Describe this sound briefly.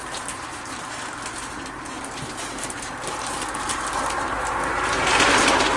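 A crowd of raccoons feeding: many small clicks and crunches of food being eaten, with soft cooing raccoon calls.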